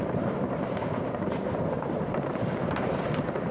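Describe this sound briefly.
New Year's Eve fireworks going off all over a city: a constant rumble and crackle of many rockets and firecrackers, with frequent sharp bangs throughout.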